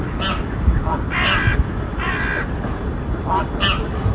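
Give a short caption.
Birds calling.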